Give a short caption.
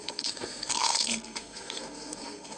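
Crisp phyllo pastry (Egyptian goullash) crunching and crackling as it is bitten and chewed.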